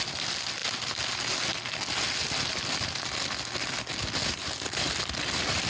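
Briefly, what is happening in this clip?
Plastic bags crinkling and rustling as they are handled, with many sharp crackles throughout.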